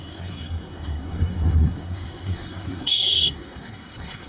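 Motorcycle engines running with wind buffeting the microphone, and a heavier rumble just under two seconds in. About three seconds in, a short, shrill whistle blast of about half a second.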